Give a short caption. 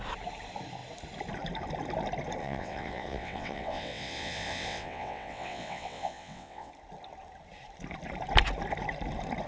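Scuba breathing heard underwater through a regulator.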